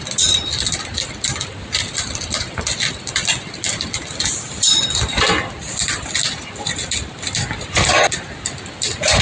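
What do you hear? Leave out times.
Budgies cracking and husking millet seeds from a millet spray: a quiet, irregular patter of tiny clicks, with a few sharper ones now and then.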